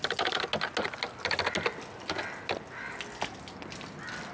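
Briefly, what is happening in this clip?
Water from a garden hose splashing onto a bicycle.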